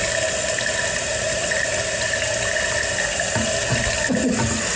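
Toilet tank refilling through a newly installed fill valve: a steady hiss of running water with a steady tone in it, as the float rises toward shut-off.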